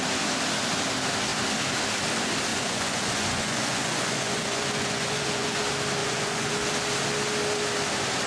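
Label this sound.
surf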